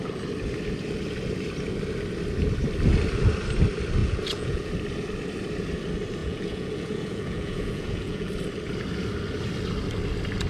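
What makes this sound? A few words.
wind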